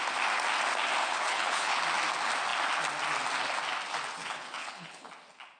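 Audience applauding, with many individual claps. The applause fades over the last two seconds and cuts off just before the end, with a few faint voices underneath.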